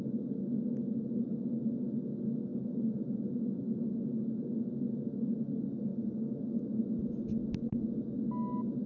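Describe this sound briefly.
Airplane cabin noise, a steady low rumble, heard through Sony WH-1000XM5 headphones with noise cancelling on: it drops sharply.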